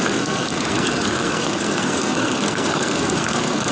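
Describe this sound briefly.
Water running from a pedestal drinking fountain and splashing steadily onto the wet concrete, with a few faint drips and ticks.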